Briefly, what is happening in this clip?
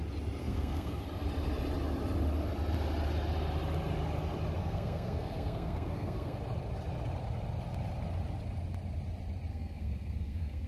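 Steady low rumble of a road vehicle being driven, engine and road noise together.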